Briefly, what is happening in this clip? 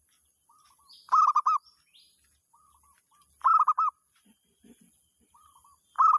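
Zebra dove (perkutut) cooing.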